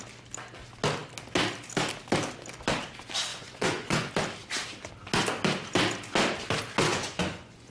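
Gloved fists punching a hanging heavy bag: a quick run of thuds, about two or three a second, that stops shortly before the end.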